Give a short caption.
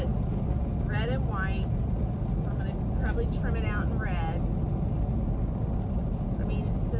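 Steady low road and engine rumble inside a moving SUV's cabin, with a woman's voice talking on and off, faint under the noise.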